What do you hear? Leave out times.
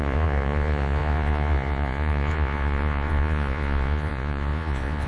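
Strong wind buffeting the microphone: a low, uneven rumble over a steady hiss.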